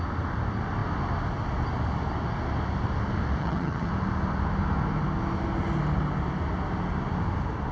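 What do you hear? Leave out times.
Steady road-traffic noise: the rush of passing cars.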